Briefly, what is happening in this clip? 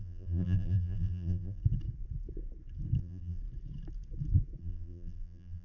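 Muffled underwater sound through an action camera's waterproof housing: irregular low rumbling from water movement, with scattered knocks and bumps as a speared fish is handled on the spear shaft and line.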